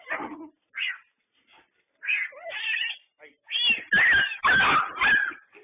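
Cat and dog fighting: high, wavering animal cries, short and scattered at first, then loud and almost continuous from about three and a half seconds in.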